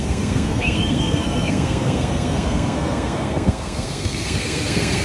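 Heavy hurricane-driven surf breaking and washing up the beach, a dense low rumble of waves, with wind buffeting the microphone. A brief high whistle sounds about half a second in, and there is a short bump near the middle, after which the hiss of foaming surf comes up.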